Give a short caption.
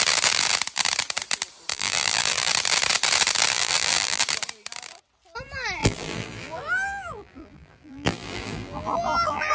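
Consumer ground fireworks going off: a fountain hissing and crackling with rapid pops as it sprays sparks. It comes in several long bursts separated by short breaks.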